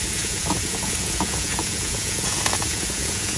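A pot of rice and sweet-potato chunks boiling on the stove: a steady bubbling hiss with a few short pops scattered through it.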